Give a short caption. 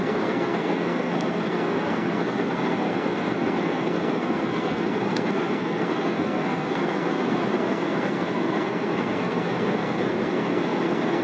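Steady cabin noise inside a Boeing 737-800 airliner in its descent: the even hum of its CFM56 turbofan engines mixed with the rush of air over the fuselage, with a faint steady whine above it.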